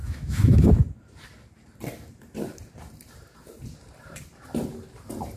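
A single loud, low-pitched growl about half a second in, followed by a few fainter short grunts and breaths.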